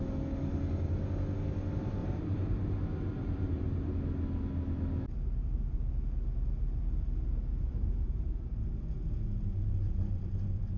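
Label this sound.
car engine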